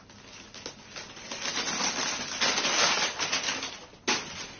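Printed cambric cotton suit fabric rustling as it is unfolded and spread out by hand, with a short sharp snap near the end.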